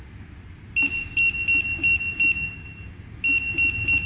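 Keypad beeps from a COXO C-Puma int+ electric micro motor control unit as its speed setting is stepped with the arrow buttons: short, high, single-pitched beeps about three a second, in two runs, the first starting about a second in and the second about three and a half seconds in.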